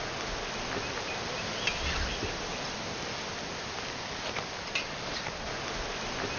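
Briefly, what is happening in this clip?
Egg-roll batter sizzling on a large metal griddle over a wood fire, with a few brief spatula scrapes and clicks.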